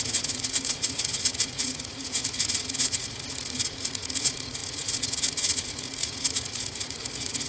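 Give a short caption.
Steady dense crackle and hiss with a faint low hum from a nest-box webcam's audio line, unchanging throughout.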